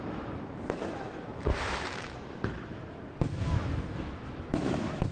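Aerial fireworks show: about seven sharp shell bangs at uneven spacing, several close together near the end, with a crackling hiss after the one about two seconds in. The shells come from what the uploader takes for 5-inch mortars.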